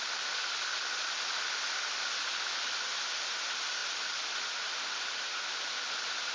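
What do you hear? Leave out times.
Steady wash of airflow and engine noise from a Zenair 701 light aircraft in cruise flight, with a constant high tone running through it.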